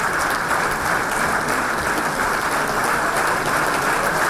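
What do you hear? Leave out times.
Audience applauding steadily: many hands clapping in a continuous, even wash of claps.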